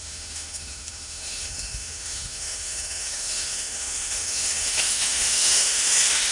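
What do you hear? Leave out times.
Jingling and rustling from a shopping bag carried by someone walking, over a steady low rumble.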